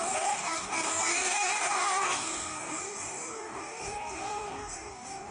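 Several nitro-powered 1/8-scale off-road RC buggies with small glow engines revving up and down as they race, their pitches overlapping; the loudest passes close by about a half to one and a half seconds in.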